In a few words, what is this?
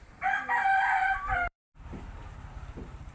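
rooster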